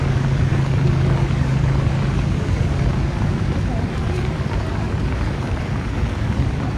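Steady rain falling on a city street, an even hiss, with the low hum of a vehicle engine in traffic that stops about two seconds in.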